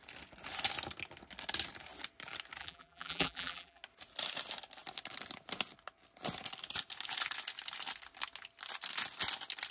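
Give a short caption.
Plastic bags crinkling and small plastic Lego pieces clicking and rattling as they are handled, a busy run of clicks and crackles.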